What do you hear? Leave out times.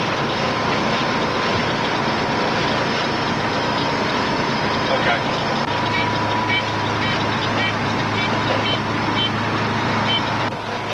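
Steady engine and road noise heard inside the cab of a Kenworth K100C cab-over semi truck cruising at highway speed, with a thin steady hum.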